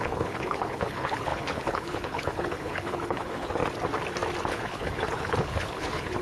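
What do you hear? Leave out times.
Bay water lapping and splashing: a steady, irregular crackle of small waves, with some wind.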